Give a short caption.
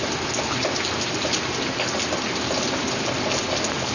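Steady heavy rain falling, with many individual drops ticking sharply close by.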